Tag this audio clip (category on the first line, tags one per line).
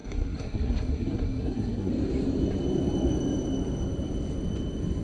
Sound effects > Vehicles
rail
tram
vehicle